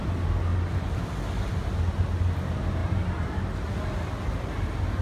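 Wind buffeting the microphone: a steady low rumble and rushing noise, over the hubbub of a busy crowd walking by.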